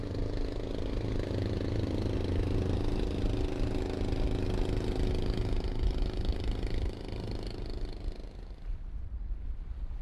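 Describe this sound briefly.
Boat engine running steadily under wind and water noise.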